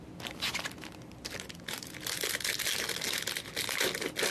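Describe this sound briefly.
Foil trading-card pack wrappers being torn open and crinkled by hand, in clusters of crackly rustling separated by short pauses.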